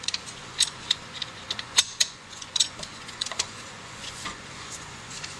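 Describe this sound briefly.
Scattered metal clicks and knocks of tools and parts around a mower's PTO clutch, over a low steady hum.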